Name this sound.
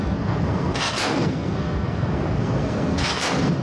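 naval gun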